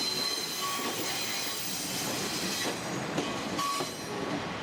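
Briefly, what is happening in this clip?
Kiha 30 and Kiha 38 diesel railcars moving slowly over points and rail joints.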